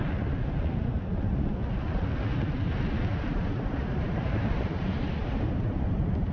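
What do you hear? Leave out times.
Steady rushing noise of riding a Begode MSX electric unicycle: wind on the microphone and tyre rumble on the road.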